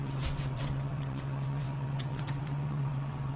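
ThyssenKrupp Signa 4 elevator car travelling down, heard from inside the cab: a steady low hum from the drive, with a few light clicks and rattles.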